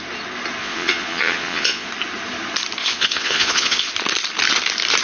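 A few light clicks, then from about three seconds in a plastic package being handled, crinkling and crackling densely.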